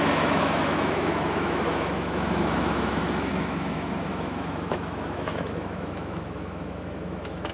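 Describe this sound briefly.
Chevrolet Astro van engine idling, heard up close at the engine bay.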